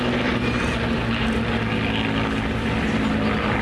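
Piston-engined World War II propeller aircraft flying overhead: a steady engine drone whose pitch slowly falls as they pass.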